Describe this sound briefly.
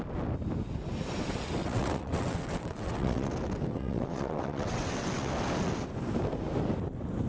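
Wind buffeting the camera microphone on a moving bicycle.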